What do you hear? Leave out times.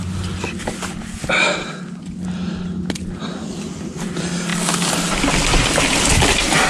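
A mountain bike pushing through overgrown grass and brush, with vegetation rustling steadily against the wheels and frame.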